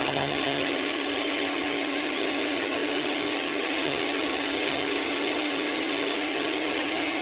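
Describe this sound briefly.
A few light taps and clicks.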